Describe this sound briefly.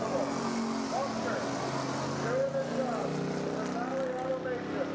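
Thunder car stock-car engines running hard around a paved oval, a steady drone with voices talking over it.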